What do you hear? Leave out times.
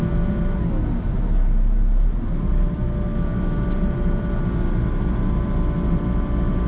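Volvo excavator's diesel engine and hydraulics running steadily, heard from the cab, with a steady whine on top.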